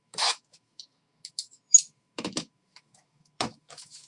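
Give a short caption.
Hands opening a trading-card hobby box.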